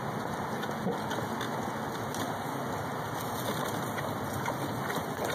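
Pot-bellied pig rooting and chewing leaves on the ground: scattered faint crunches and rustles over a steady hiss.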